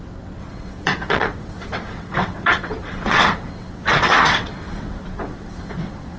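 Small hard objects clattering on a workbench: a quick irregular run of about ten clicks and knocks, the loudest near the end of the run.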